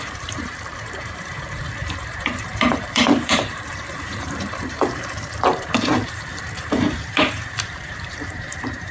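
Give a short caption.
Wooden spoon stirring a simmering tomato, pepper and pea base in a nonstick pan, knocking and scraping the pan in irregular sharp clicks, over a steady low sizzle.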